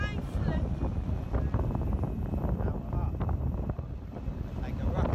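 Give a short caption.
Speedboat engines running hard as the boat races along the river, under heavy wind buffeting on the microphone and the rush of water spray.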